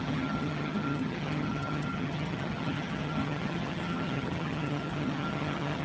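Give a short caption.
Textile tearing line and its air-filtration fans running.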